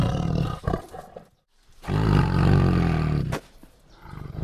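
Tiger snarling in deep, rough calls. One call runs on into the opening second, a second longer call comes about two seconds in, and a quieter third comes near the end.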